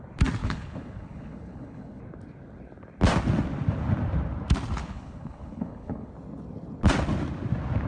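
Four sharp bangs from homemade aerial firework salutes bursting overhead at uneven intervals, each trailing off in a rolling echo.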